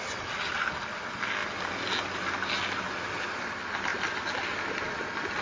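Vehicle engine running faintly at low revs as it slowly reverses a boat trailer down a launch ramp into the water, over a steady background hiss with a few light ticks.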